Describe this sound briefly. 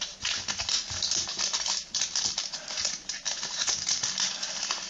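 Paper being folded and creased by hand.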